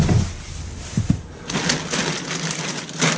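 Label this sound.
plastic bag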